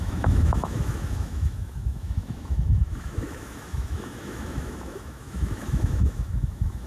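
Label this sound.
wind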